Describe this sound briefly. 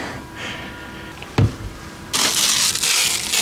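Kitchen handling sounds.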